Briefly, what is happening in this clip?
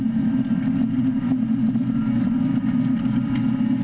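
Citroën SM rally car's Maserati V6 engine running hard at speed, heard from inside the stripped cabin as a loud, steady drone.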